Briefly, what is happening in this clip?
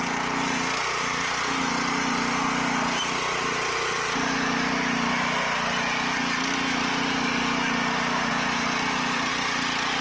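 A small walk-behind Ogawa rotary tiller running under load, its engine driving the tines through dry soil and stubble with a dense clatter of thrown clods. The engine note shifts a few times as it works.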